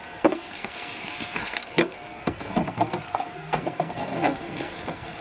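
Plastic PET bottle rattling and clacking against the round intake of a bottle-recycling machine as it is pushed in by hand, a string of irregular hollow knocks.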